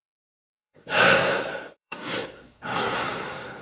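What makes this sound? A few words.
breathing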